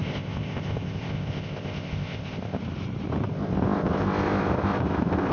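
Wind rushing over the microphone on a Yamaha R15 motorcycle cruising at highway speed, with road and engine noise blended in. It gets a little louder about halfway through.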